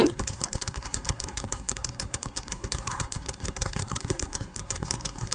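Fast, continuous typing on a computer keyboard: a dense stream of key clicks. Just after the start, a short sound sweeps quickly downward in pitch.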